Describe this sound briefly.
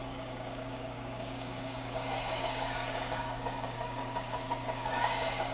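Hand tools rasping on wood: strokes of a file on a piece clamped in a vise.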